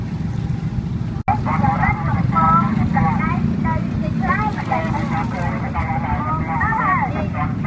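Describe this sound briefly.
Outdoor street-market background: a steady low rumble.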